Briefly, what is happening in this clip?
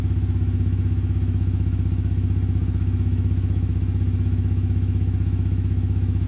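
Yamaha WR155R's single-cylinder four-stroke engine running steadily at idle through an aftermarket Norifumi Rocket 4 exhaust, loud and even in pitch with no revving.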